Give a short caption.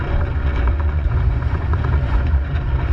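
Can-Am Maverick X3 side-by-side's turbocharged three-cylinder engine being driven hard round a dirt track, its pitch rising and falling over and over as the throttle is opened and let off.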